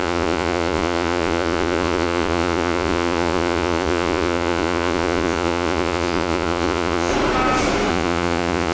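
Caterpillar C13 diesel engine and its engine cooling fans running steadily in a NABI 40-SFW transit bus, heard inside the cabin from the rear seats as a constant hum and rush. A short high-pitched sound cuts in about seven and a half seconds in.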